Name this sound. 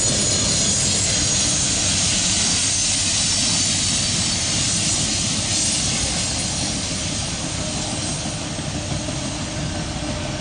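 freight train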